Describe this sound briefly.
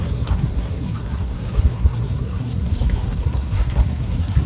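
Small fountain jet in a lily-pad pond, its spray falling back onto the water in a steady splashing trickle, over a low rumble.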